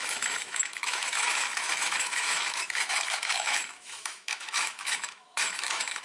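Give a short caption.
Loose metal screws clinking and rattling against each other and the plastic tray as a hand shifts them around in the compartments of a PVC-pipe organizer. The rattling is irregular and goes on with only brief pauses.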